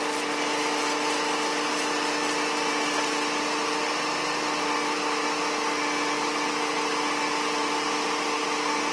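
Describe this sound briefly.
Steady mechanical hum with a couple of clear steady tones over a hiss, like a running motor or fan.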